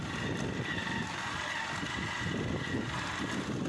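Motorcycle engine running at riding speed, with steady road noise from the tyres on a rough dirt road.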